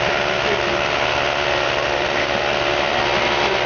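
Bosch GBH18V-26K 18-volt cordless rotary hammer hammer-drilling into a concrete wall: a steady, rapid hammering that dips briefly near the end.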